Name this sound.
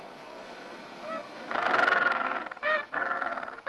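animal calls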